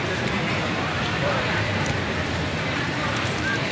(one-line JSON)
{"title": "Vertrekpassage, Schiphol, Nederländerna - Schipol Plaza ambience", "date": "2018-03-26 11:39:00", "description": "Recorded ambience at the Schipol airport while waiting for my airplane to be ready for takeoff. This is from the big hall in the airport where you also can connect to the underground trains.", "latitude": "52.31", "longitude": "4.76", "altitude": "6", "timezone": "Europe/Amsterdam"}